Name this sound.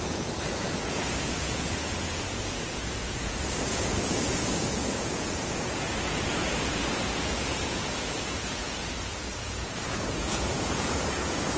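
ocean waves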